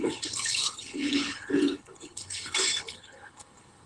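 Hand swishing and rubbing rice grains in water in a steel bowl while washing the rice, making faint, irregular sloshing and small splashes. There is one sharper splash about three-quarters of the way through.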